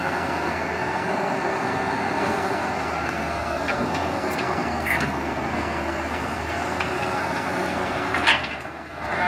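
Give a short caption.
Crawler excavator's diesel engine running steadily as the machine crawls on its tracks over a steep dirt slope.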